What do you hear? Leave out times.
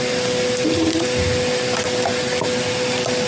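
Scattered light clicks and taps of stiff photocards being flipped through and shuffled in the hands, over a steady faint hum.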